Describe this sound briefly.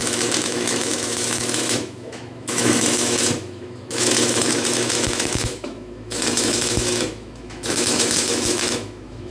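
Electric arc welding.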